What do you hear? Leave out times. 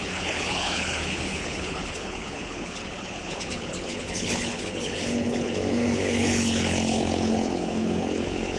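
Heavy diesel trucks passing close on a highway. The engine drone and tyre noise swell and fade as each goes by.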